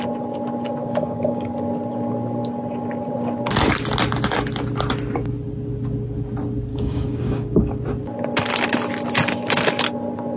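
Crisp pistachio cookie crunching as it is bitten and chewed, with a plastic bag crinkling as a hand reaches in for more; the noise comes in two short bursts, about three and a half seconds in and again about eight and a half seconds in, over a faint steady hum.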